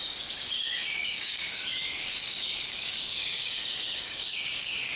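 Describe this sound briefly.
Woodland songbird chorus: many birds singing at once, a dense run of overlapping chirps, whistles and trills.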